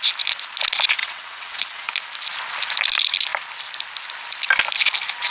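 Pencil scratching on paper in short, irregular strokes, with a few sharp ticks and a louder flurry of strokes about two and a half seconds in.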